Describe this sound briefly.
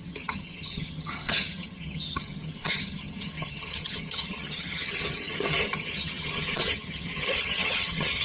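Insects chirring steadily, with a few sharp knocks.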